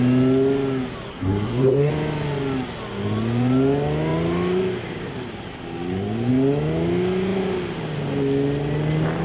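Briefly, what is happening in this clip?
Jeep Wrangler engine revving up and falling back again and again, as the Jeep tries to drive a wheel that has sunk into a deep, slippery mud rut back out.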